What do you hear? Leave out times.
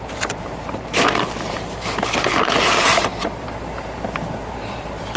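Kitchen ingredients being handled on a table: a resealable baking soda bag rustling, a measuring cup scooping powder, and plastic tubs and lids clicking and tapping as baking soda and flour go into a plastic tub. Short scattered rustles and knocks come and go, with quiet gaps between them.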